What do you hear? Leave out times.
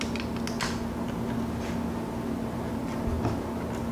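Plastic retaining clips of an HP 745 G3 laptop's bottom cover clicking as the cover is pried loose by hand.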